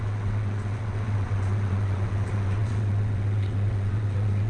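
A steady low hum under a constant haze of background noise, with a few faint clicks.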